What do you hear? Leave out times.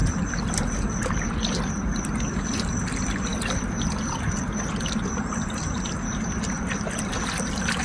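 Water running over rocks, a steady low rush with scattered sharp drips and splashes. A steady high-pitched tone sits above it throughout.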